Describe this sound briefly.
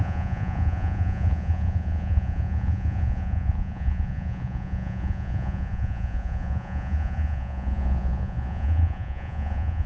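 Classic trials car's engine pulling hard up a steep, rutted dirt climb, its revs dipping and recovering several times.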